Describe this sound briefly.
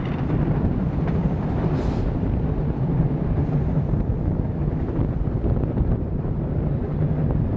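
X10 electric commuter train running along the track, heard from inside the carriage: a steady rumble of wheels on rail with a low hum and wind rush.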